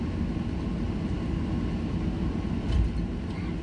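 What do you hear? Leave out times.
Cabin noise of a Boeing 737-800 taxiing, heard from a seat over the wing: a steady low rumble of the CFM56 jet engines at taxi power and the wheels rolling along the taxiway.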